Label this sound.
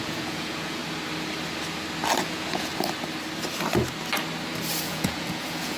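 cardboard box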